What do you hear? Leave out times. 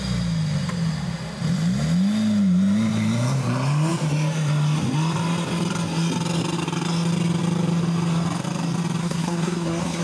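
Suzuki Samurai off-road trial truck's engine revving hard.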